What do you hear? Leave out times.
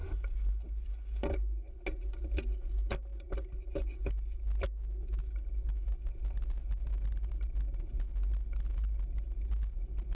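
Cyclocross bike ridden over a bumpy dirt trail: a heavy, steady low rumble of wind and vibration on the handlebar microphone, with frequent rattles and knocks from the bike over the rough ground.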